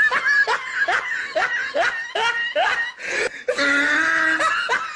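A person laughing in a high-pitched voice: a run of short, rising 'ha' sounds about three a second, broken by a long held squeal about two-thirds of the way through.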